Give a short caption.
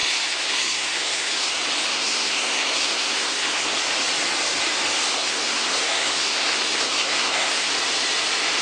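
Garratt steam locomotive (NRZ 16A class, 2-8-2+2-8-2) hissing steam loudly and steadily, with no exhaust beat.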